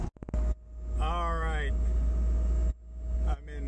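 In-cabin driving noise of a Porsche 914 electric conversion moving slowly: a steady low road and wind rumble with a thin steady whine. There is a brief dropout with clicks near the start.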